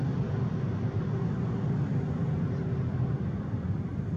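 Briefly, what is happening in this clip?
Boeing 777-300ER's two GE90 turbofans passing low overhead on approach: a whine and hiss build up.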